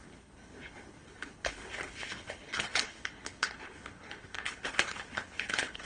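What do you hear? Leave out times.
Plastic snack bags crinkling and rustling as they are handled and sealed, with many sharp clicks and crackles.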